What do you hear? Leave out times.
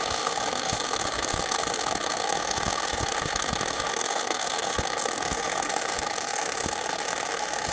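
Thin stream of tap water running steadily into a stainless steel kitchen sink, a constant hiss, with a cat lapping at the stream and small irregular splashy ticks throughout.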